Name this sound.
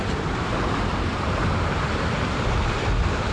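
ocean waves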